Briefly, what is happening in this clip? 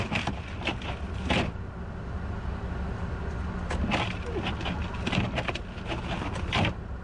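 Car driving on slushy snow-covered roads, heard from inside the cabin: a steady low road and engine rumble.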